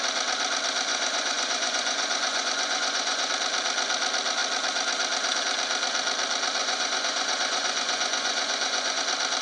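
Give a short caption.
A few clicks and knocks as the oil tester's lever arm and temperature probe are set in place.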